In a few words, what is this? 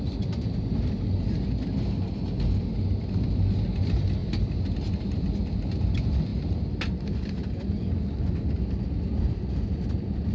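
airliner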